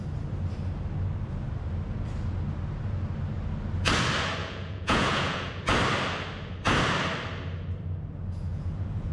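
Four revolver shots about a second apart, starting about three and a half seconds in, each ringing off in the reverberation of an indoor range. A steady low hum runs underneath.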